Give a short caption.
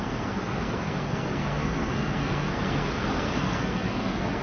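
Steady low rumble of distant road traffic, swelling slightly mid-way.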